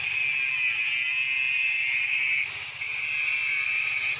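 Angle grinder cutting into the steel body of a combine harvester: a steady, loud, high-pitched whine that dips briefly about two and a half seconds in and then picks up again.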